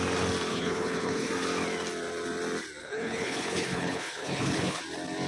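Backpack brushcutter engine running at high revs while cutting roadside grass, the revs dropping briefly three times as the throttle is eased off between sweeps.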